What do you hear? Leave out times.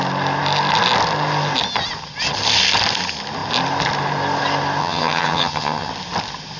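Jet ski engine running at sea, its pitch rising and falling over and over as the throttle is worked and the hull rides the waves, under a steady rush of water and wind. Sharp slaps of water and spray hit the hull and camera now and then.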